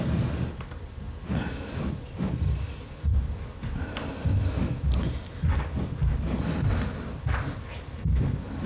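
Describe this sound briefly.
Handling noise of a camcorder being moved and set up.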